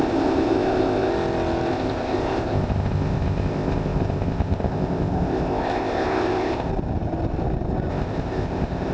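Dirt-track stock car's engine heard from on board at racing speed, its pitch climbing until about two and a half seconds in, then falling away as the throttle closes; it pulls again around five seconds in and lets off near seven seconds, over steady tyre and wind noise.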